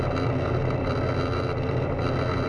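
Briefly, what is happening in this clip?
Foxbat A22LS light aircraft in cruise, heard from inside the cockpit: its Rotax 912 flat-four engine and propeller give a steady, loud drone with an even low hum, mixed with airflow noise.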